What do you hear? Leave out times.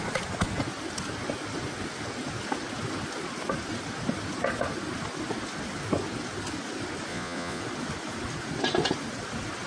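Sharp knocks and clicks of cooking work.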